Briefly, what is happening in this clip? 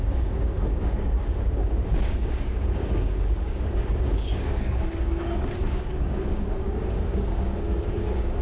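Budapest ICS tram running, heard from inside the passenger car: a steady low rumble with rattles and clicks from the wheels over the track.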